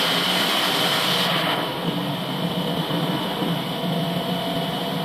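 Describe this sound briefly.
Horizontal band sawmill running, its blade cutting through a large log with a steady machine noise and a high, hissing cutting sound.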